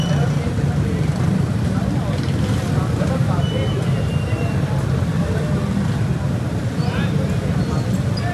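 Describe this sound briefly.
Steady low rumble of street traffic with indistinct voices in the background.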